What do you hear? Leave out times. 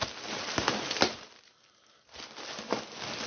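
Plastic wrapping on a pack of toilet paper crinkling and tearing as it is pulled open and handled.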